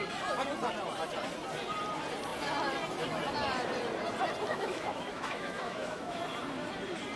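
Several people talking over one another: lively, overlapping chatter.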